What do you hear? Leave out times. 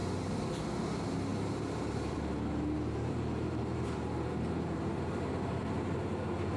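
KiHa 220 diesel railcar's engine idling at a standstill.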